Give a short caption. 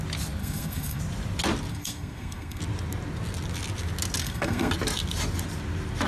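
Plastic clicks, knocks and rattles from hands handling parts inside the open cartridge bay of an HP LaserJet Pro MFP M227fdw laser printer.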